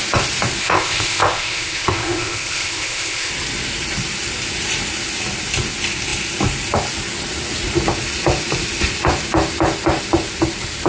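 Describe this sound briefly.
Whole tomatoes sizzling in oil in a frying pan, being cooked down for tomato chutney.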